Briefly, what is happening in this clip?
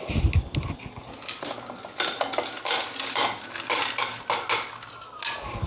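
Ice cubes dropped one after another into milkshake in a glass blender jug: a run of clinks and knocks against the glass.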